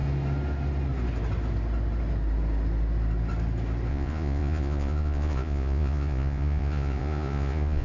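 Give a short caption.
Bus engine and road noise from a Hedingham and Chambers bus on the move. The engine note rises and falls in steps as the bus pulls away and changes gear.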